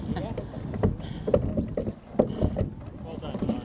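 Sculling boat under way: several sharp knocks from the oars and their gates over the rush of water along the hull as the sculler takes strokes.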